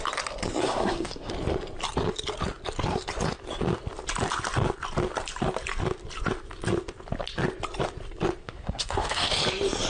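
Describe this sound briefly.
Ice being bitten and crunched in the mouth close to the microphone: dense, irregular cracks and crunches of breaking ice with chewing between bites.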